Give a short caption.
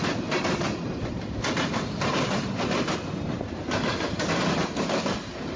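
Loud passing freight train of tank cars, flatcars and gondolas: steel wheels clatter over the track in a continuous run of sharp clicks and knocks over a steady rolling rumble.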